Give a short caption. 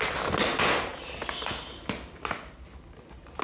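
Plastic seed packet crinkling and rustling as an Alexandrine parakeet bites and tugs at it, with irregular sharp clicks from beak and feet on the wire cage.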